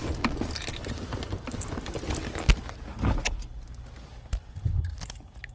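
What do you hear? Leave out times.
Keys jangling in a hand: a run of irregular small clicks and jingles over a low steady hum.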